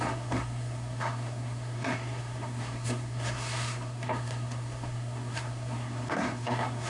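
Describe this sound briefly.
Light clicks and taps of a screwdriver being tried on a screw and handled against a foam RC model plane, scattered through.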